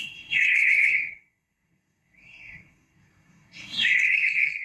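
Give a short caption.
Black-capped lory calling.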